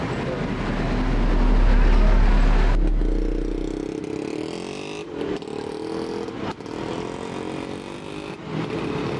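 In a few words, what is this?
motorcycle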